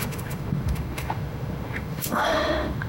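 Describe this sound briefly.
Mostly near silence, broken by faint scattered clicks and taps of small plastic model parts being handled and pressed together.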